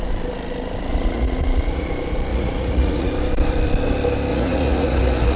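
Motorcycle engine running at a steady note while the bike rides along a dirt track, with a heavy low rumble.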